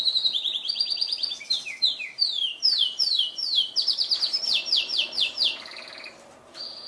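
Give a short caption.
Canary singing: long runs of fast, evenly repeated trilling notes, broken by short pauses.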